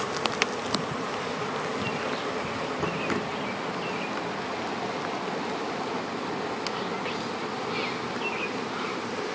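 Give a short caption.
Honeybee colony buzzing in a steady hum over the open hive.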